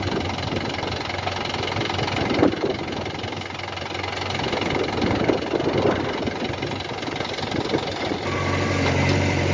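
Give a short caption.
Diesel engines of a JCB 3DX backhoe loader and a tractor running steadily while the backhoe digs and loads soil, with a few sharp knocks.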